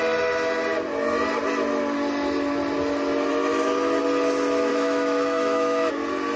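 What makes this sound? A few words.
steam whistle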